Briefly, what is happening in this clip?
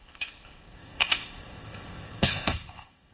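Metal clinks and knocks from handling a socket wrench and the brass fitting on a pressure washer wand: a few separate sharp clinks.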